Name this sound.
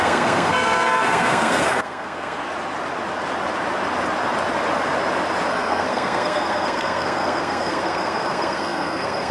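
streetcar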